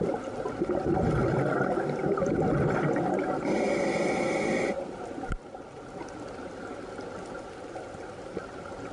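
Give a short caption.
Scuba regulator breathing underwater.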